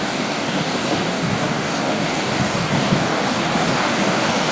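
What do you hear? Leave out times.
Turkey River rock arch rapids running high after heavy rain.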